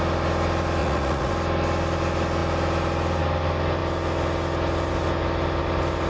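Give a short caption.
Air compressor running steadily, a hum of several held tones, under the hiss of a spray gun spraying paint.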